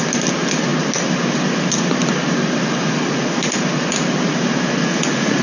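Small parts of an RC crawler shock absorber clicking and ticking as they are handled and fitted together by hand: scattered light clicks, a cluster in the first second and a few more around four seconds in, over faint steady room noise.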